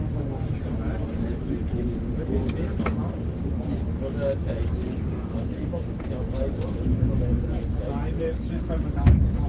zürich 8 - zvv-fähre, abfahrt zürichhorn
zvv-fähre, abfahrt zürichhorn